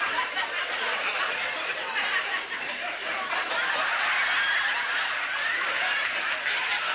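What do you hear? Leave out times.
Studio audience laughing, many voices overlapping in one long, unbroken wave of laughter that swells and eases slightly without stopping.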